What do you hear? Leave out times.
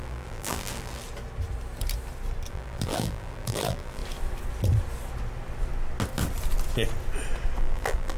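Cardboard trading-card boxes being handled and set down on a table, giving a scattering of short taps and knocks.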